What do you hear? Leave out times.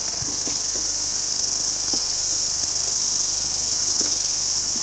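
Cicadas shrilling in the surrounding bush.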